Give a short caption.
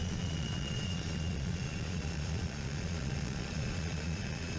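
Aero L-29 Delfín's Motorlet M-701 turbojet heard from inside the closed cockpit: a steady low rumble under a high compressor whine. The whine sinks slowly.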